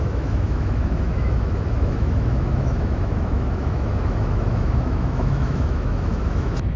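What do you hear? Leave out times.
Steady low rumble of heavy vehicle traffic running outdoors, with no distinct knocks or tones.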